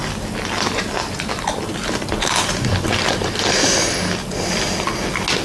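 Popcorn being chewed with close, crisp crunches. About three and a half seconds in, a hand rustles through the popcorn in a plastic tub.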